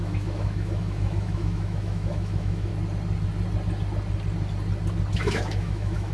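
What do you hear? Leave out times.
Water sloshing and trickling in a tub of live fish as a hand grabs and lifts a fish, over a steady low machine hum.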